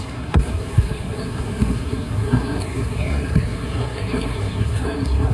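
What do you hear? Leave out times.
Campfire embers and a tin-can alcohol stove burning: scattered sharp pops and crackles.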